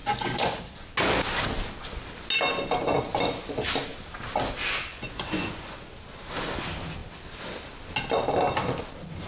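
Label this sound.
hammer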